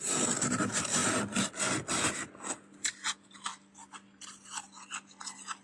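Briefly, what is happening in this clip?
A spoon scraping and scooping thick freezer frost: a run of short, crisp crunches.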